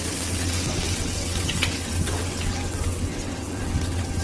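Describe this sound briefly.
Oil sizzling steadily in a frying pan around fried tanigue fish steaks as they are lifted out with metal tongs, with a couple of light clicks of the tongs against the pan.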